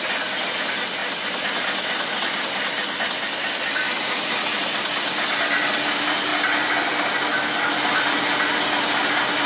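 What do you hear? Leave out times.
Double-twist chocolate-ball wrapping machine running at production speed, about 320 pieces a minute: a steady, dense mechanical noise and hiss with a constant hum underneath.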